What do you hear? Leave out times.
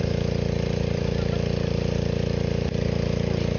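An engine running steadily at an even speed, with a constant low drone.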